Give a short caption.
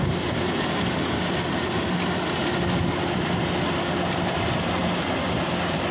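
Kubota DC-105X rice combine harvester running steadily as it cuts, its diesel engine and threshing machinery making a continuous mechanical noise.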